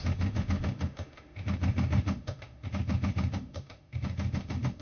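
1943 Erika 5 Tab portable typewriter worked at its keyboard while tab stops are set. A fast string of light mechanical clicks comes from the keys and the carriage escapement as the carriage steps along, in four runs with short breaks between.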